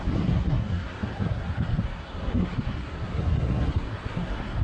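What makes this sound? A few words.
wind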